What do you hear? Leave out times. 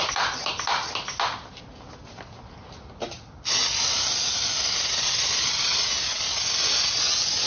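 Hand-held pump-up foam sprayer (Kwazar Venus Super Foamer) spraying foam in a long, steady hiss.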